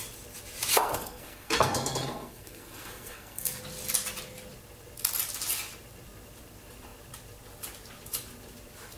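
Kitchen knife cutting through a red onion onto a wooden cutting board, two sharp knocks in the first two seconds, followed by quieter dry crackling as the papery onion skin is peeled off by hand.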